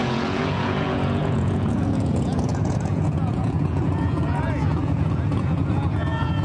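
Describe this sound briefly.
Race car engines running at a street drag race.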